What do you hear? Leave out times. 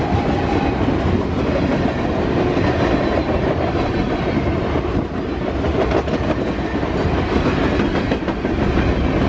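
Freight cars (tank cars, covered hoppers and autoracks) rolling past close by: a steady, loud rumble of steel wheels on rail with clickety-clack over the rail joints.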